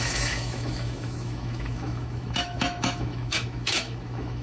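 A long metal spoon knocking against a large aluminium cooking pot while stirring: about five sharp clangs with a short ring, in a quick run past the middle. A soft hiss fades out in the first half second.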